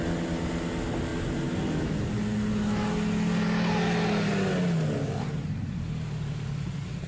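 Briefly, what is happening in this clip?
Outboard motor of a small boat running at speed, with water rushing past the hull.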